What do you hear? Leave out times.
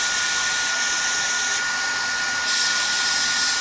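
Quick 861DW hot air rework station blowing through its nozzle: a steady hiss of air with a thin steady whine, as it heats a surface-mount power MOSFET to lift it off the circuit board.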